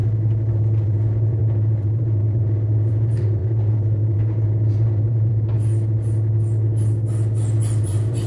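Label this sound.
dog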